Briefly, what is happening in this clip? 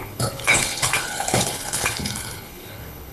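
Stainless steel pots clinking and knocking together as thick sambar is poured from one pot into another.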